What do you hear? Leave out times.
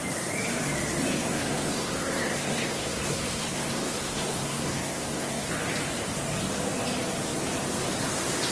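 Ceiling-mounted rain shower pouring water in a tiled shower room: a steady rushing hiss.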